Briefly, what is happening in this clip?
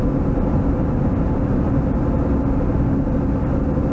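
Steady road and engine noise heard inside a car cruising at highway speed.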